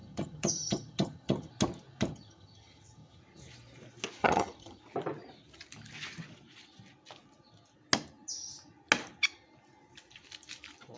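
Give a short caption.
Knife chopping at bone in a pig carcass.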